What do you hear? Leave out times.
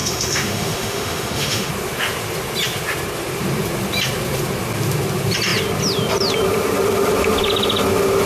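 Small garden songbirds calling: quick high trills, short chirps and two down-slurred whistles.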